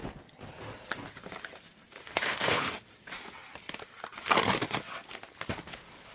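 Padded paper mailers being handled and opened, crinkling and rustling in uneven bursts with small clicks, loudest about two and a half seconds in and again about four and a half seconds in.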